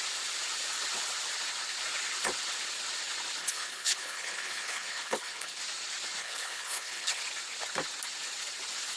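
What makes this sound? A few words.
wooden blocks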